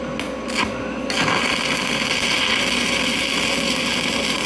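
Stick welding arc from a 7018 electrode on steel plate: two brief ticks as the rod is scratched to strike, then the arc catches a little over a second in and runs with a steady sizzle as the bead is laid.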